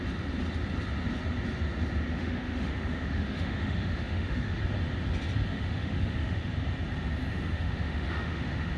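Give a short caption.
Freight train of open, tank and covered goods wagons rolling past: a steady rumble of wheels on rail with a thin, constant high whine and a few light knocks from the wheels.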